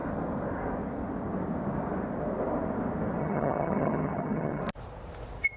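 Jet airliner passing overhead: a steady rumble that swells a little, then cuts off abruptly about five seconds in. A quieter stretch follows with one short sharp click near the end.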